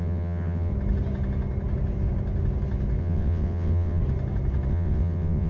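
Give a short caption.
Volvo B7TL double-decker bus heard from inside the saloon while under way.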